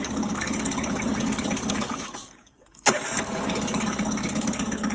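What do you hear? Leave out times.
Mercury 15 hp four-stroke outboard running steadily in a test tank of water, its leg churning the water in the bin.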